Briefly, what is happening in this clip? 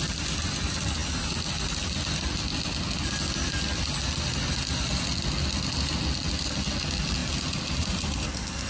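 Metalworking workshop noise.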